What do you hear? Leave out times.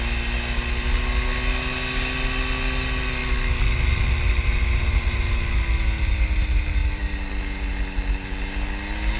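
Phantom X1 ultralight aircraft engine and propeller at low, varying rpm while taxiing.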